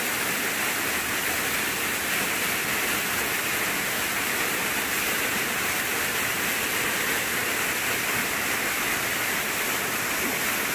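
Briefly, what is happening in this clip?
Small waterfall pouring over a rock ledge into a pool: a steady, even rush of falling water.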